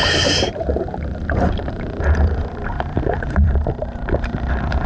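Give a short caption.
Scuba diver breathing through a regulator underwater.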